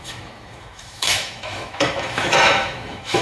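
Handling noise from work at an air conditioner's pipes and wiring: three sudden scraping, rustling sounds that each fade quickly, starting about a second in and growing louder toward the end.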